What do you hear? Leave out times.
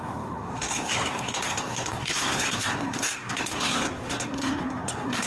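Chain and latch of a steel tube farm gate rattling and clinking as it is worked by hand.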